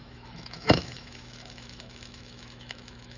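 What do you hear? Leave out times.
Glass frying-pan lid set down on the pan.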